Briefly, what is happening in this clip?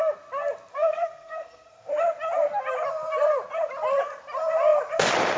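A pack of beagles baying in a steady run of overlapping calls while trailing a rabbit.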